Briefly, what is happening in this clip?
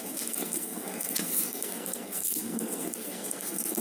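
Stiff plastic craft wire rustling and clicking as fingers work it into a knot around plastic tubing, with irregular small ticks.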